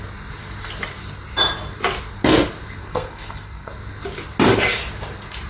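Small plastic water bottle with some water in it knocking against a tile floor during bottle-flip attempts: three short sharp knocks a second or two apart, the last two loudest.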